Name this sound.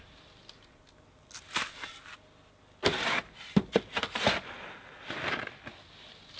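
shovel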